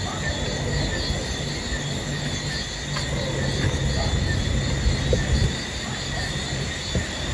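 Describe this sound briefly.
Insects chirping in a steady, evenly pulsing rhythm over a constant low rumble.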